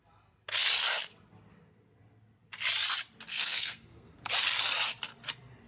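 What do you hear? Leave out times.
A hand scraper drawn across the top of a chalk mould in six short, loud strokes, scraping the excess plaster off the filled mould. A few small clicks come just before the first stroke.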